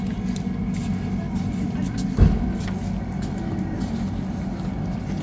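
A steady low hum of a running engine, with one thump a little under two and a half seconds in.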